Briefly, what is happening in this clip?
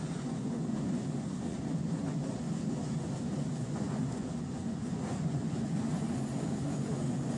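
Budapest Metro Line 1 train running through the tunnel, heard from inside the carriage: a steady low rumble of wheels on rail.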